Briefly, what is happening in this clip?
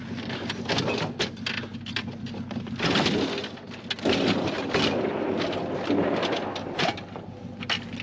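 Black plastic trash bags rustling and an aluminium hand truck being lifted and knocking against a wooden trailer bed, with many knocks and clicks.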